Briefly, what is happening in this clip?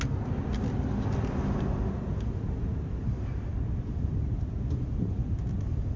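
A steady low rumble.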